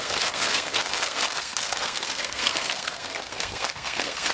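Pink butcher paper rustling and crinkling without a break as it is folded and rolled tightly around a smoked brisket.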